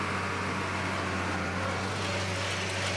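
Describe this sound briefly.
Tractor engine running steadily under load, pulling a New Holland mower-conditioner that is cutting hay, heard from inside the tractor cab.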